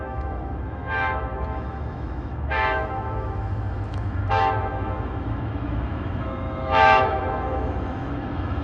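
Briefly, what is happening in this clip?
Approaching diesel freight locomotive sounding its horn again and again: about eleven blasts, mostly short with two longer ones, each louder than the last, over the rising rumble of the engine and wheels as it draws near.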